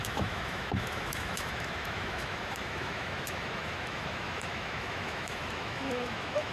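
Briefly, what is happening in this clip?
Wood fire crackling on a metal fire-pit grate: irregular sharp pops and snaps, a few of them loud, over a steady outdoor hiss.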